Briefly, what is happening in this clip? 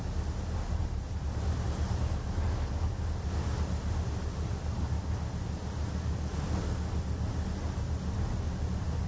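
Steady wind on the microphone and water rushing past the hull of a moving boat, over a constant low engine drone.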